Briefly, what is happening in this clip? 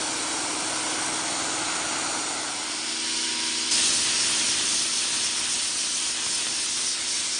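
Compressed air hissing steadily from a handheld air blow gun.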